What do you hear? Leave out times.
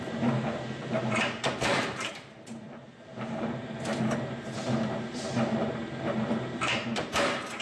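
Mechanical power press running with a steady hum from its flywheel drive.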